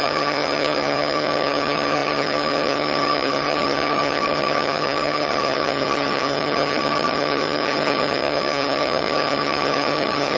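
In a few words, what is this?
lathe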